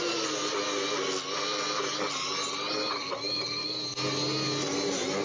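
Cordless angle grinder with a wire brush running steadily against painted brick and metal flashing, a constant motor whine over the scraping of the brush, as loose paint is stripped off in preparation for liquid flashing.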